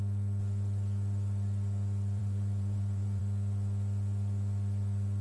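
Steady low electrical hum, one unchanging low tone with fainter higher overtones, at an even level and with nothing else over it.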